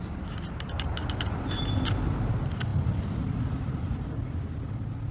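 Low background rumble of road traffic, swelling about halfway through and easing off again, with a cluster of small sharp clicks and one brief high ring between about a half and three seconds in.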